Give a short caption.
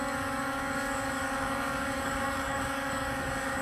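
Walkera Scout X4 quadcopter's electric motors and propellers running in flight, heard close up from the camera on board as a steady, even hum of several fixed tones over a rushing noise.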